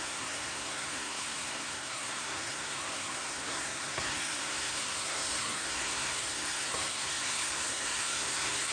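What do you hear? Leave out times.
Diced chicken breast sizzling in hot oil in a frying pan, stirred with a wooden spatula. The steady sizzle grows gradually louder.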